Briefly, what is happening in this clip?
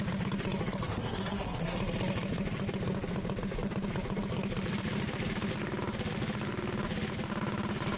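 Onboard sound of a Predator 212 single-cylinder four-stroke kart engine running steadily at low speed, a constant low drone with no revving, with other kart engines around it.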